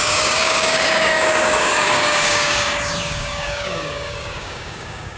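E-flite F-16 70 mm electric ducted-fan jet at full power on its takeoff: a high fan whine over a rush of air, swelling to its loudest about a second in, then fading as it climbs away.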